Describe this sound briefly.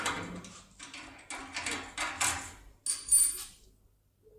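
Small metal hand tools and a key being handled at a lock cylinder.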